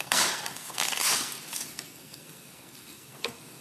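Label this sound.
pouring fruit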